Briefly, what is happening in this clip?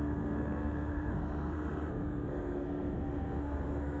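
Kawasaki Ninja 250R's parallel-twin engine with aftermarket headers and exhaust, running under way. Its note rises and falls with the throttle and is broken a few times by sudden drops in pitch.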